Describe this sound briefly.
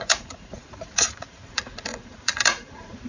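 Irregular sharp metallic clicks and taps as the sheet-metal base plate of a small electric glass-ceramic hob, a screw and a Phillips screwdriver are handled and fitted together.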